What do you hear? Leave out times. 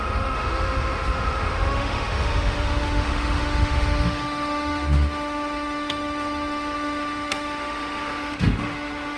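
Mini desk air-cooler fan being switched up in speed.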